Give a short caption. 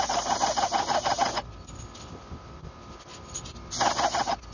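Airless paint sprayer gun hissing as the painter triggers it in bursts against a house wall.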